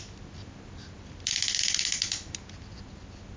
Sound of winding up a cheap wind-up toy
toy, children